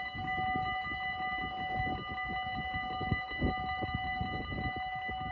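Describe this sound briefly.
Four electric level-crossing bells of a Dutch automatic half-barrier crossing ringing without pause in a steady multi-pitched ring, the warning that the crossing is closing and the barriers are coming down. An irregular, gusty low rumble runs underneath.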